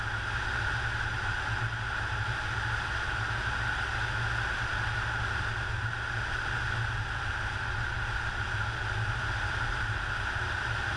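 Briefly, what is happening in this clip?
A car driving at a steady cruising speed: continuous engine, tyre and wind noise that stays even throughout.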